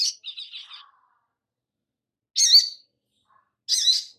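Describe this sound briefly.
A caged sogok ontong sunbird singing.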